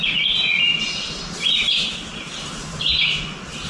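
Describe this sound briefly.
Small songbirds singing.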